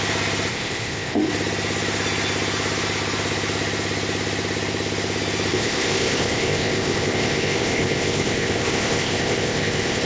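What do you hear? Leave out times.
Log band saw mill running steadily with the steady drone of its drive, while a log is pushed through the blade.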